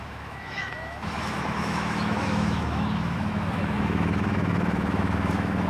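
A motor vehicle's engine rumbling past on the road, building from about a second in and loudest near the end.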